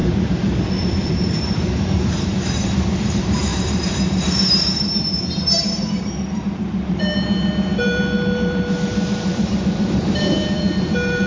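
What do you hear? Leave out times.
Diesel railcar train standing at the platform with its underfloor engines idling, a steady low hum.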